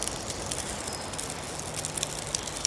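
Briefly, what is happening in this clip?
Small fire of birch bark and dry kindling catching and crackling, with scattered sharp pops over a faint hiss.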